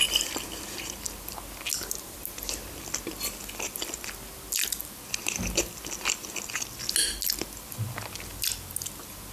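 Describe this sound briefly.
Close-miked chewing of stuffed peppers: many sharp, irregular wet mouth clicks and smacks as the food is bitten and chewed.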